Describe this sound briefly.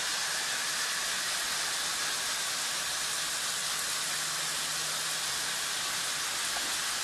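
Steady hiss of trackside snow-melting sprinklers spraying water over the Shinkansen tracks. A Tokaido Shinkansen train runs slowly past.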